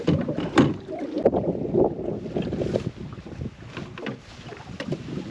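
Wind buffeting the microphone on a small open boat, with a few sharp clicks and knocks from fishing gear being handled.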